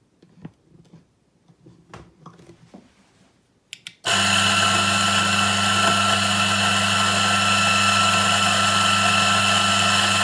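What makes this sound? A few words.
coffee grinder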